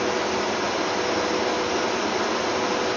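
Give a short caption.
Bullard Cutmaster 42 vertical turret lathe running with its large table spinning: a steady mechanical hum and whine from the drive.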